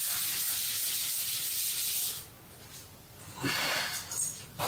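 Chalk being wiped off a blackboard with a cloth in rapid back-and-forth scrubbing strokes, stopping about two seconds in; a few faint short sounds follow near the end.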